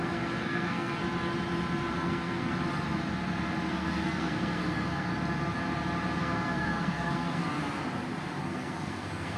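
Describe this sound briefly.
Mobile crane's diesel engine running steadily under load as it lifts and swings a large water tank, its revs shifting a few times.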